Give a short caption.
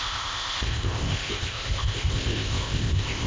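Outdoor ambience over several short clips: wind gusting on the microphone through most of it.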